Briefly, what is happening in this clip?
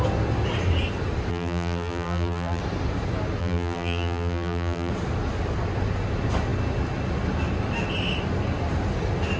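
Mercedes-Benz Citaro city bus idling at a stop, heard from the cabin.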